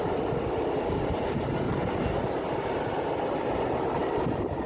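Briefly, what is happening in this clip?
Freight train of tank wagons rolling past: a steady rumble of wheels on rail, with a couple of sharp knocks.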